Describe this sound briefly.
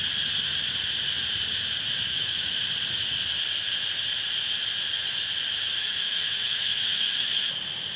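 Steady chorus of insects in the forest: a continuous high buzzing drone with no breaks.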